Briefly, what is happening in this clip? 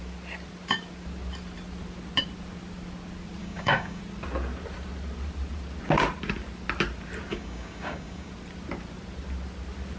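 Tableware being handled.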